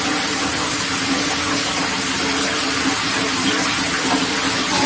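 Water running steadily into a bathtub.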